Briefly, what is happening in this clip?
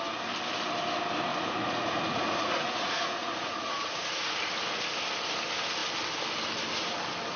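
Hitachi long-reach demolition excavator working: the engine runs steadily under a wavering hydraulic whine.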